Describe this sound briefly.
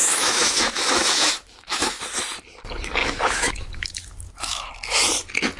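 Close-miked ASMR eating of Indomie Mi Goreng fried instant noodles: noodles slurped up off chopsticks several times in long hissing sucks, with moist chewing and crunching bites in between.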